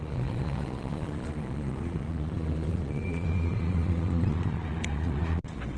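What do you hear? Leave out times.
Road traffic with a steady low rumble.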